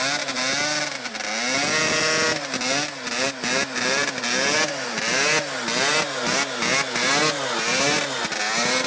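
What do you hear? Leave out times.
Dirt bike engine revving hard in a stationary burnout, the rear tyre spinning inside a steel culvert pipe.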